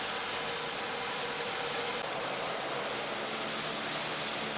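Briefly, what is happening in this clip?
Twin Garrett TPE331 turboprop engines of a Dornier 228 running on the ground with propellers turning: a steady, loud, hissing whine.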